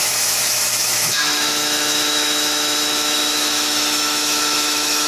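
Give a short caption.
CNC mill's 3/8-inch two-flute carbide end mill cutting 6061 aluminium at full tool width under coolant, a steady multi-tone machining whine.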